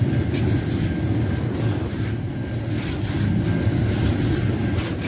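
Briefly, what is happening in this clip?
Freight train wagons rolling past a level crossing.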